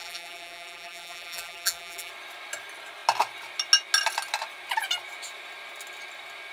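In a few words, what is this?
flush valve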